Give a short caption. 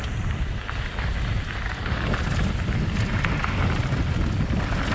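Downhill mountain bike on a Trek Session frame ridden fast down a dirt jump trail: wind buffeting the GoPro microphone as a deep rumble, over tyre roar and rattle on dirt.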